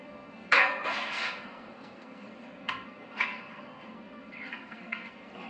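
Metal clanks on an old steel hot water tank being worked on: one loud clank about a second in that rings briefly, then two lighter clinks about three seconds in.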